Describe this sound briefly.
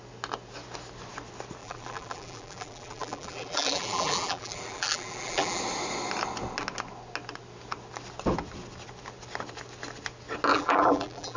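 Small screwdriver backing screws out of a circuit board in a plastic camera housing, with scattered irregular clicks and light metal-on-plastic scrapes.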